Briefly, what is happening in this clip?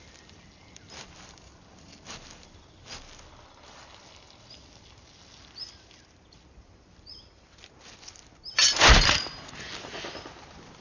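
Woodland ambience: a bird chirping in short repeated calls, with light rustling and handling noises.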